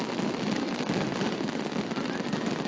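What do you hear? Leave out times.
Aerial fireworks in a dense barrage: many shells bursting close together, running into one continuous crackle and rumble with no pauses between blasts.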